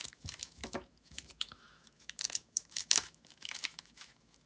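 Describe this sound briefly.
Tape being torn and peeled off a heavily taped mail package, with crinkling of the shiny wrapping, in short irregular rips and rustles.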